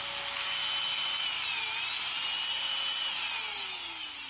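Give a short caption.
A 100 V Japanese-market angle grinder running free with no load, its motor whine high and steady.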